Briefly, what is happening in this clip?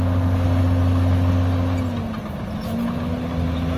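Komatsu D51PX bulldozer's diesel engine working under load while pushing soil.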